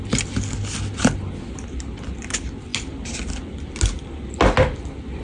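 A sharp snip of wire cutters through thin silver-plated copper wire right at the start. Then come scattered small clicks and rustles of wire and tools being handled, and two louder knocks in quick succession a little after four seconds in.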